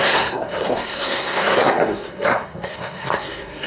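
A sheet of white paper being picked up and handled, rustling and rubbing, with a few short scrapes in the second half.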